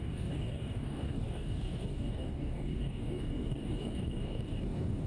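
Propeller aircraft engine heard from inside the cabin of a skydiving jump plane in flight: a loud, steady, deep rumble.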